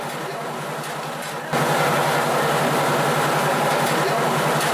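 Electric chocolate mill running steadily with an even, pulsing hum as it grinds cacao fed into its hopper. It becomes clearly louder about one and a half seconds in.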